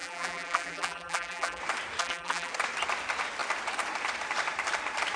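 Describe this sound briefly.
A large audience applauding, many hands clapping in a steady, dense patter.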